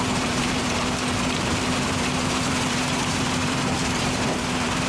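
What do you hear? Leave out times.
RUBBLE MASTER RM 100GO! mobile impact crusher running under load, crushing asphalt through its screen. It makes a steady machine drone carrying one constant hum, under a dense wash of crushing and screening noise.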